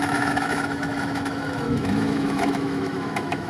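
Winch pulling a mud-stuck UAZ Patriot forward, its motor giving a steady whine under load, with a few sharp clicks near the end.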